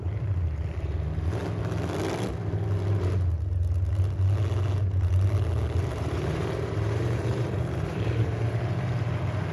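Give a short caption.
Several demolition derby trucks' engines revving up and dropping back over and over, with the sharp crunch of trucks ramming into one another now and then.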